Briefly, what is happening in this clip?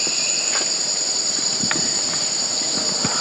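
Steady high-pitched drone of forest insects, holding two fixed pitches throughout.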